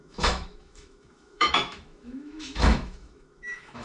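Kitchen clatter: a few sharp knocks and clinks of dishes and a cupboard-type door being handled, the loudest about three seconds in, one with a brief metallic ring. Near the end a short high beep sounds and a steady hum starts.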